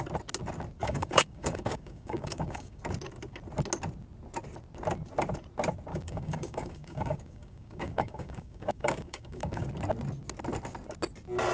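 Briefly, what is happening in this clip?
M12 x 1.5 thread being tapped into a part on a mini lathe, the chuck turned by hand: irregular clicks and scrapes from the tap and chuck.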